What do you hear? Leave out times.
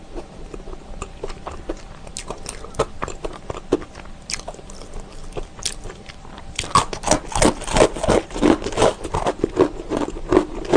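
Close-miked crunching and chewing of hard braided honey wheat pretzel twists.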